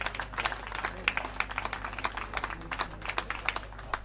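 Audience clapping, many scattered claps with no steady rhythm, the applause thinning out toward the end.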